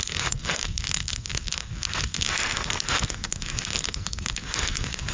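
Small campfire of dry twigs crackling as it burns, with many quick, irregular sharp snaps and pops over a low rush of flame.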